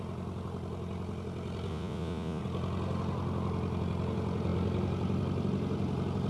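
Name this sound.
tractor engine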